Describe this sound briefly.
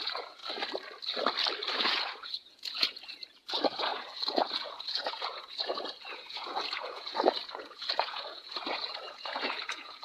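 Bare feet wading through shallow floodwater in a paddy field, splashing and sloshing with each step.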